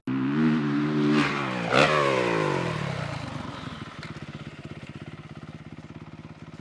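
Dirt bike engine revving, its pitch rising and falling, with a short sharp noise about two seconds in; the engine note then fades steadily as the bike moves away.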